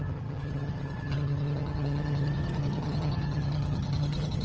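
Lifted off-road truck's engine running at a steady, unchanging note while crawling over rock.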